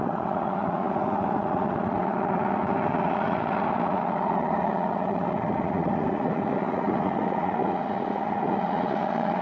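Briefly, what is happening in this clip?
Floatplane's piston engine and propeller at high power on its takeoff run across the water, a steady drone with a strong low hum.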